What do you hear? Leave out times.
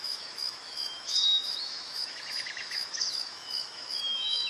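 Steady insect chirping, a high pulsing trill.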